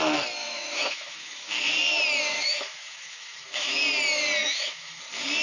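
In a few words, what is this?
power tool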